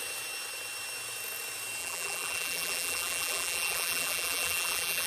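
Oster electric hand mixer running at a steady speed with a constant high whine, its beaters whipping egg whites and sugar in a glass bowl toward stiff peaks.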